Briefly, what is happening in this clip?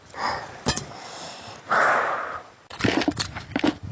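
Hand-digging in soil: a small digging tool knocking and scraping into the dirt in a string of irregular strikes.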